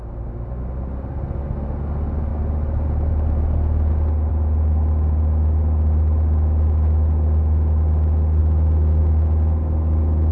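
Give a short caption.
Single-engine piston airplane's engine and propeller, heard inside the cockpit. It runs low at taxi power.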